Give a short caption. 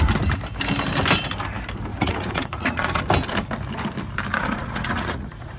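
Metal anchor chain clanking and rattling in irregular clinks as it is hauled aboard over a boat's bow fitting.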